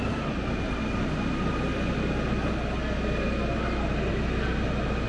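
Busy exhibition-hall ambience: a steady low hum with the chatter of visitors mixed into it, and a faint steady whine above.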